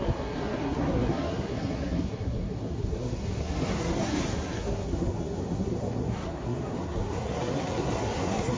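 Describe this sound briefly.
Ocean surf washing and breaking in shallow water, with heavy wind noise on a body-worn camera's microphone.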